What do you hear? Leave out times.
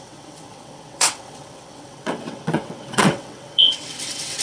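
Clicks and knocks from a countertop microwave being handled.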